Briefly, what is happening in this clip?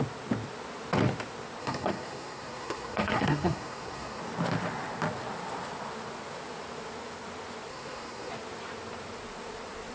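Honey bees buzzing steadily around opened hives.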